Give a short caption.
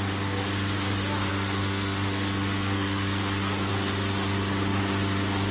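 Tigertec TR408tk CNC router with a tangential knife head running while it cuts a sheet of board. It makes a steady machine hum with a broad hiss over it, unchanging throughout.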